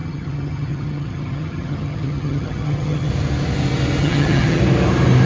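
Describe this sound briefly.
Road traffic rumbling.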